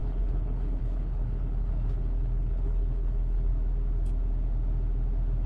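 Steady low drone of a moving truck heard from inside its cab: engine and road noise at an even cruising speed.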